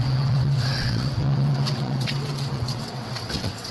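A vehicle engine hums steadily at a low pitch, then cuts out about three seconds in. A few sharp clicks follow, and a louder knock comes near the end.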